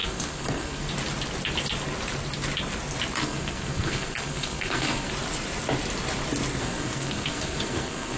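Tempeh frying in hot oil in a wok: a steady sizzle with irregular pops and crackles.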